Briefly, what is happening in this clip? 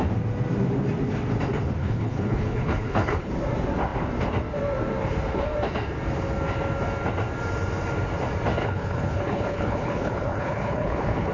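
Kintetsu 1810-series motor car running, heard from inside the car: its traction motors and gears whine, rising slowly and steadily in pitch as the train accelerates, over a steady rumble with clacks from the rail joints. The series uses resistor control.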